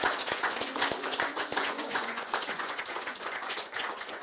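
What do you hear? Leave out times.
Small group of guests applauding, with voices mixed into the clapping.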